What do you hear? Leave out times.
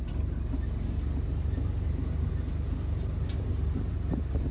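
Can-Am Defender side-by-side's engine running steadily while driving, with a few short knocks and rattles.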